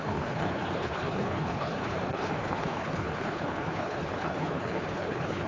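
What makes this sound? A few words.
car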